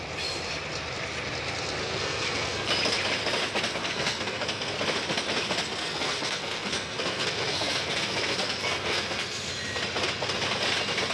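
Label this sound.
freight train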